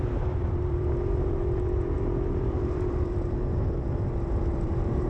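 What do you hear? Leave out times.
Puch 250 TF motorcycle's two-stroke engine running while riding, its note rising and falling with the throttle, heard from on the bike along with wind and road noise.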